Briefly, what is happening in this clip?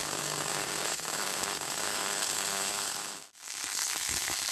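Electric arc welder seam welding a new steel diff pan onto a Land Rover axle casing.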